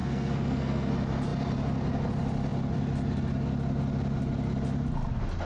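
Car engine idling steadily. About four and a half seconds in, its hum shifts to a lower note.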